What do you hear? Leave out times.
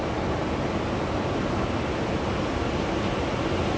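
Ocean surf breaking and washing up a sandy beach: a continuous, steady rush of waves.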